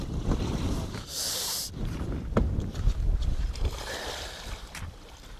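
Wind rumbling on the microphone, with a short splash about one and a half seconds in from a hooked muskie thrashing at the surface beside the boat.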